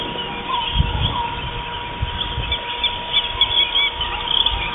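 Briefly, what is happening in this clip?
Many small birds chirping and calling.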